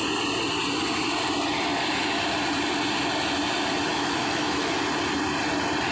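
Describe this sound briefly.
Steady, loud drone of heavy construction machinery running without a break.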